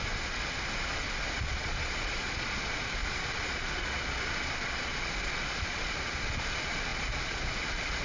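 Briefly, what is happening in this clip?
Steady rushing hiss of running water from a lobby pool's water feature, with faint low bumps of wind on the microphone now and then. No macaw calls are heard.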